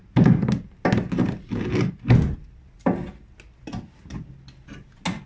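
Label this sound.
driveshaft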